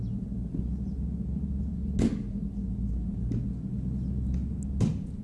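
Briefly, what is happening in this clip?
Outdoor background.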